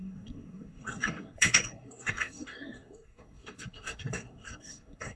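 Computer keyboard typing, faint, in irregular runs of keystrokes with short pauses between them.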